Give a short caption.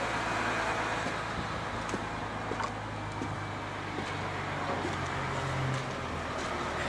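Mobile crane's diesel engine running steadily while it lifts a load.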